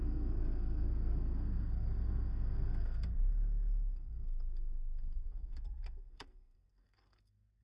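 Hyundai Santamo's engine idling, heard inside the cabin with a rushing hiss over it. The hiss stops about three seconds in with a few clicks. After more clicks and keys jangling, the engine cuts off at about six and a half seconds, leaving a faint hum.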